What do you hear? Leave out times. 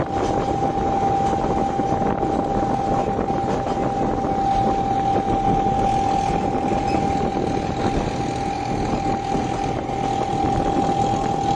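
Narrow-gauge diesel train running, heard from on board: a steady rumble and rush of noise with one steady whine held throughout.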